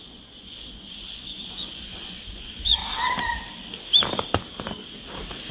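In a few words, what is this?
chirp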